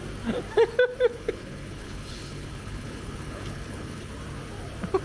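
Steady low hum of restaurant room noise, with a few short snatches of voice about half a second to one and a half seconds in and again near the end.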